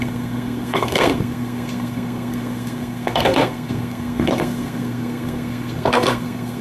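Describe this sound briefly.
Scattered clacks and knocks of small plastic game miniatures being handled and put away in their box, about five in all.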